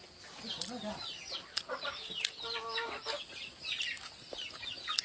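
Chickens clucking, with many quick high chirps that fall in pitch, a few each second, and one longer pitched call in the middle.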